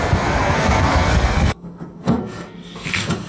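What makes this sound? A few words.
wind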